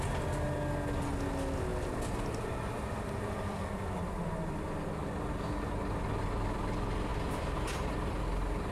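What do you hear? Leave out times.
Cabin noise of a Scania CN270UB city bus under way: the diesel engine running with a drivetrain whine that rises and falls in pitch as the bus speeds up and slows, over steady road and tyre noise. A few light rattles from the interior.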